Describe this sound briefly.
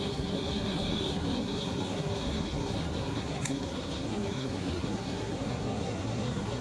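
Mobile crane's diesel engine and road noise heard from inside the cab while it drives at speed.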